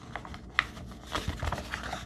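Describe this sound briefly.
Paper pages of a picture book being turned by hand.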